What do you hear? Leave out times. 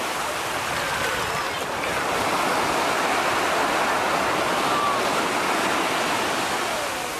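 Small waves breaking on a sandy beach.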